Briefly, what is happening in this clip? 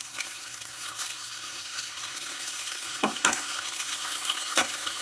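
Food sizzling in a frying pan over a fire: a steady frying hiss with scattered sharp clicks and pops.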